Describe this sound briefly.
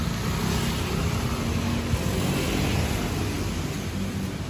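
Road traffic on wet asphalt: motorcycles and cars passing close by.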